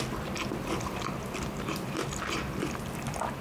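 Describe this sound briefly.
Close-miked biting and chewing of crispy breaded fried chicken, with frequent sharp crunches and clicks at an irregular pace.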